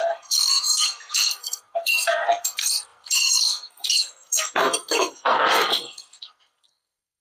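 Cutlery clinking and scraping on a plate and on a wooden board, a quick run of short clicks and scrapes. About four and a half seconds in come heavier knocks and a slide as the wooden board is laid down on the wooden table.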